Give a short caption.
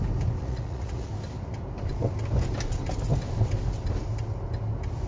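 Car road noise heard from inside the cabin: a steady low rumble of engine and tyres on a wet, slushy road.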